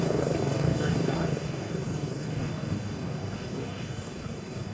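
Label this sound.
vehicle engine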